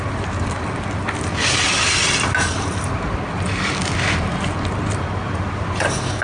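Sev (crisp gram-flour namkeen) sprinkled by hand onto a paper plate of chaat: a soft rustle about one and a half seconds in, ending in a sharp click, with a couple of lighter clicks near the end, over a steady low hum.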